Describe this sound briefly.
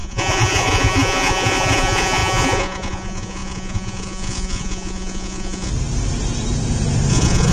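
BNSF diesel freight locomotive approaching.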